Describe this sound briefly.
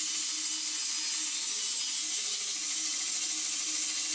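A few faint clicks.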